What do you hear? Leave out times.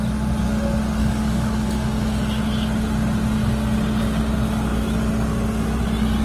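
CAT hydraulic excavator's diesel engine running steadily as it digs and swings.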